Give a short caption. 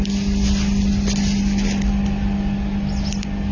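A steady low machine hum that does not change.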